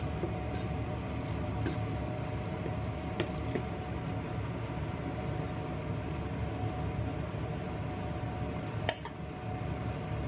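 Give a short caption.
Kitchenware clinking a few times (about five sharp clinks.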